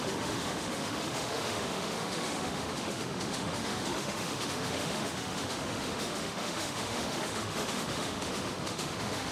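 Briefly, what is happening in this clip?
A narrow-gauge Bord na Móna peat train of empty steel wagons passing close, its wheels rumbling and clattering over the rails. The sound is loud and steady.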